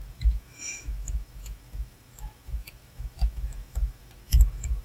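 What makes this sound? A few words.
stylus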